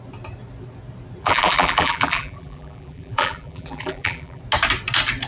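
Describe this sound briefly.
Typing on a computer keyboard.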